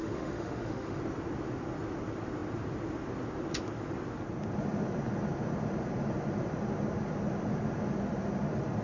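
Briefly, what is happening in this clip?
Steady cabin noise of a Boeing 787-9 in flight, a low rumble and hiss of airflow and engines heard from a window seat beside the engine.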